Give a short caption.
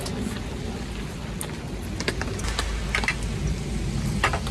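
Light handling knocks and clicks on a slatted wooden camp table.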